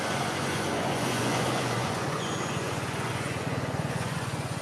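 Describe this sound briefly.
A motor vehicle's engine running, with a steady low hum.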